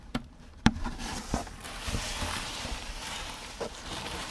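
Cardboard box being handled and clear plastic packaging rustling and crinkling as it is pulled out. A few sharp knocks of cardboard come in the first second and a half, the loudest about a second in.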